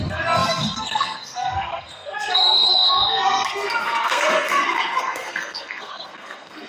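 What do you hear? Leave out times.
A basketball dribbled on a hardwood gym floor, with the crowd's voices in the background.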